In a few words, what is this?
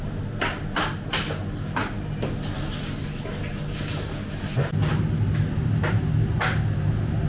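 tableware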